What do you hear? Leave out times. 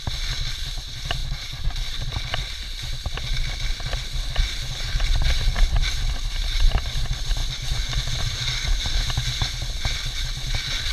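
Skis sliding and scraping over snow in a steady hiss, with wind rumbling across the microphone of a camera moving down the slope with the skier.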